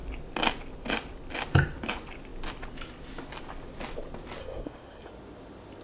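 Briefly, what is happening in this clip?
Close-up chewing and crunching of a mouthful of rice and crunchy pickled onion, with a few sharp clicks of metal utensils on a ceramic plate.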